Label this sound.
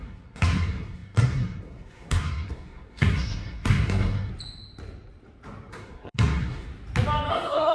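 basketball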